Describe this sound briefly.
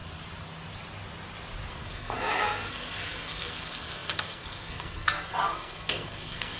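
Chicken pieces sizzling steadily in hot oil in a wok.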